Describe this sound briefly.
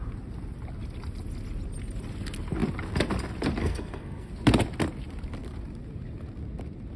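Low steady rumble of a baggage claim hall with a few scattered knocks.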